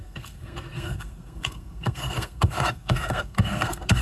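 A plastic card scraped over a glued Tyvek strip on a kraft file folder to smooth it down and spread the glue to the edges: faint short rubbing strokes that come faster and a little louder after about two and a half seconds.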